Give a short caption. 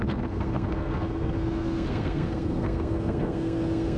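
Outboard motor on a rigid inflatable boat running at speed, a steady whine that holds one pitch, over water rushing past the hull and wind buffeting the microphone.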